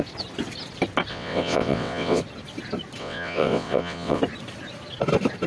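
Bricks knocking against each other and on the concrete floor as they are picked up and stacked dry, a handful of sharp clacks with the two loudest just over a second and just under two seconds in. Chickens call faintly in the background.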